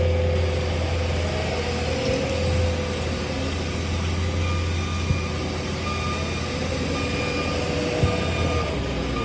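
Heavy construction machine engine running steadily with a low hum, its backup alarm beeping in short repeated tones. The sound cuts off suddenly near the end.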